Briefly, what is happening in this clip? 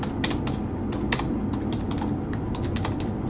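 Typing on a computer keyboard.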